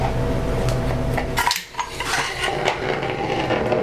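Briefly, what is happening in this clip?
A hand caulking gun clicking and clanking as its trigger is squeezed and its plunger rod worked, laying beads of caulk along crown molding joints. A steady low hum runs underneath.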